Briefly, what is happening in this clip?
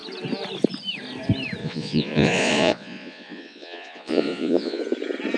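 A flock of sheep bleating, many calls overlapping and wavering in pitch.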